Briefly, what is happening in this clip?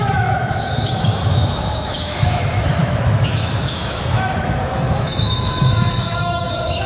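Basketball game in a large gymnasium: a ball bouncing on the hardwood floor, with players' and spectators' voices echoing throughout.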